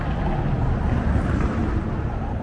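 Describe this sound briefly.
A motor vehicle passing close by.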